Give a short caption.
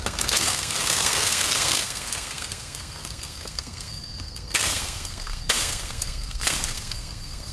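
Irregular sharp knocks and cracks of wood being chopped, over a steady high-pitched insect drone.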